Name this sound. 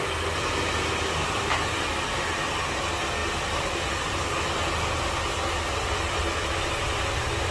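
hair dryer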